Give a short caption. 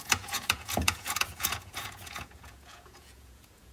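Light, irregular clicking and ticking of a quarter-inch nut driver turning out a screw in the metal frame of a Kodak carousel slide projector.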